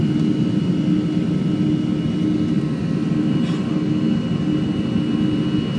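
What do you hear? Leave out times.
Boeing 737-500's CFM56-3 turbofan engines at takeoff thrust, heard from inside the cabin over the wing through lift-off and the initial climb. It is a loud, steady rumble with a thin, high whine.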